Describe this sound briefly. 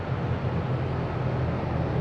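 ATR 72-600 turboprop taxiing, its two Pratt & Whitney PW127M engines and propellers giving a steady low drone over a rushing turbine noise that grows gradually louder.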